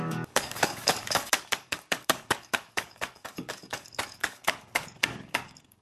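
A classical guitar chord rings and cuts off about half a second in. Then comes a fast run of sharp taps or knocks, about five a second, growing fainter until they stop near the end.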